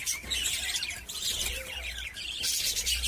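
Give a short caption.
A flock of budgerigars chirping and chattering, with a steady stream of short, high, overlapping calls.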